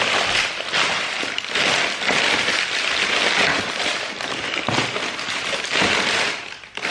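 Crumpled newspaper packing rustling and crackling as it is pulled out of a cardboard box. It quiets down near the end.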